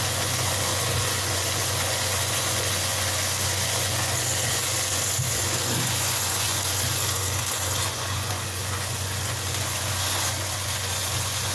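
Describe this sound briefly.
Tomato slices and cauliflower frying in oil in a hot pan.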